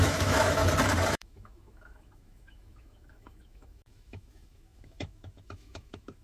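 A loud steady noise with a low hum cuts off suddenly about a second in. Then comes quiet pouring of water into the base of an aluminium moka pot, followed by a run of light clicks and taps as ground coffee is put into the pot.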